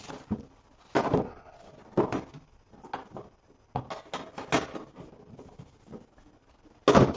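Handling of a cardboard trading-card box and its plastic wrap: irregular rustles and crinkles with a few knocks and taps, the loudest about a second in, near the middle and near the end.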